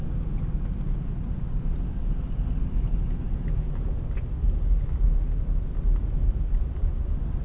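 Steady low rumble of a van driving along a road, engine and road noise heard from inside the cabin.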